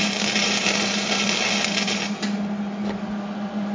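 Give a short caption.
A Hobart Handler 190 MIG welder is switched on and hums steadily.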